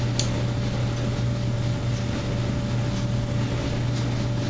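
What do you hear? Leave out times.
Steady low background hum with a faint thin steady tone above it, unchanging throughout.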